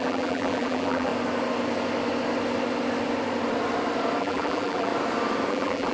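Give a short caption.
A steady low mechanical hum over a constant noisy background din, unchanging throughout.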